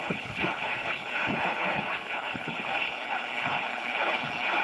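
Static and hiss from a 1941–42 Zenith 6D644 'Boomerang' tube radio's speaker as its tuning dial is swept down the AM band between stations, with scattered short crackles.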